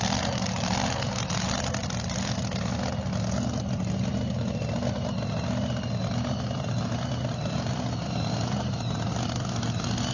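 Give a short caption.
A drag car's engine running loud and steady at idle.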